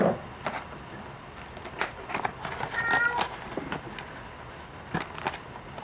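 A house cat meows briefly about halfway through, among scattered light clicks and rustles. A sharp knock near the start is the loudest sound.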